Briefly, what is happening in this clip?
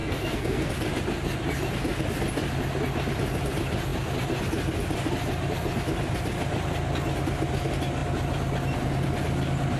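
Diesel-electric freight locomotives running with a train of wagons.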